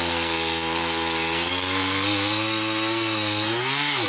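The small 3.3 hp engine of a mini power tiller runs at high throttle while its rotary tines dig into the soil. Near the end the engine speed sags briefly and picks back up.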